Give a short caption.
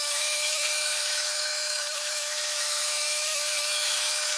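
Steady high-pitched mechanical whine held at one unchanging pitch, with fainter overtones above it over a hiss.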